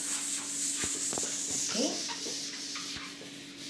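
Rubbing against a whiteboard's surface, with two light taps just after a second in, over a steady low hum.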